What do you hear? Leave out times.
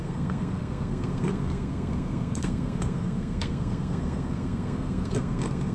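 Irregular clicks of a computer mouse and keyboard, single and in quick runs.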